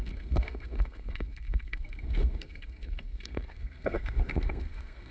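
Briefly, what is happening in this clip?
Water heard underwater.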